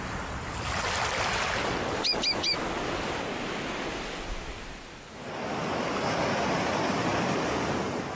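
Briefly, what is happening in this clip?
Ocean surf on a beach.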